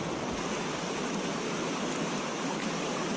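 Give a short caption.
Water spilling over a stepped concrete dam spillway into the pool below: a steady rush of falling water.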